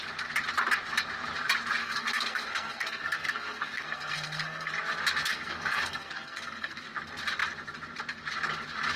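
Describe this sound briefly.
Suzuki Swift 1600 N2 rally car heard from inside the cabin at racing speed. The four-cylinder engine rises in pitch again and again as it is driven hard up through the gears, over constant rattling and clicking from the stripped-out interior.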